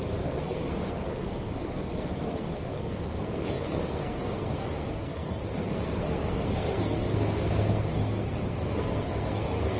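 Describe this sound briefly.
Distant marine diesel engines of an RNLI Severn-class lifeboat and a beam trawler running in at speed: a low, steady drone.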